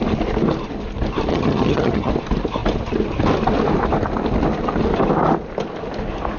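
Mountain bike clattering down a rough enduro trail: tyres striking rocks and roots and the bike's chain and frame rattling in quick, irregular knocks. A louder, rougher stretch of noise begins about three and a half seconds in and drops off suddenly about two seconds later.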